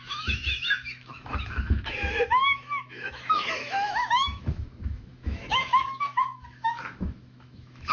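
A person shrieking and laughing in an excited fit, in loud high-pitched bursts with squealing rises and falls in pitch.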